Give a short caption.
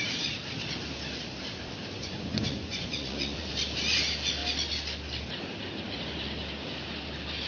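A flock of gulls calling with shrill, squealing cries in three bunches.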